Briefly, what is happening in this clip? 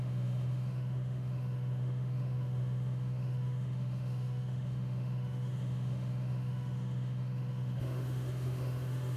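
A machine's motor running with a steady, unchanging low hum.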